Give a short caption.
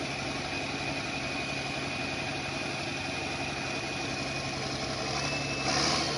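Pulling tractor's engine idling while hitched to the sled.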